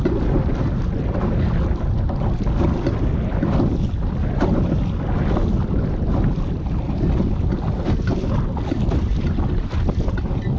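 Loud wind buffeting the microphone, a steady low rumble. Under it, choppy water splashes against a kayak and the paddle dips with each stroke.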